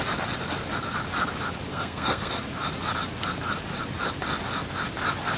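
Pencil scratching on paper in short, quick sketching strokes, about three a second, faint.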